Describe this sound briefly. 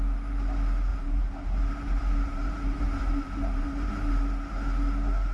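Cab noise of a Bombardier TRAXX class 186 electric locomotive running light: a steady low rumble of wheels on rail, with a constant hum and a higher steady whine over it.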